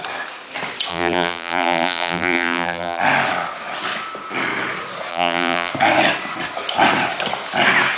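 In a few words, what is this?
dog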